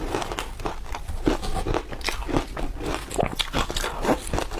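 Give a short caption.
Close-miked crunching and chewing of frozen shaved-ice blocks coated in matcha and milk powder: crisp crunches follow one another quickly, without a pause.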